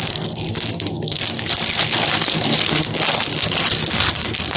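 Clear plastic toy packaging crinkling and crackling as it is handled, a dense run of crackles that gets louder about two seconds in.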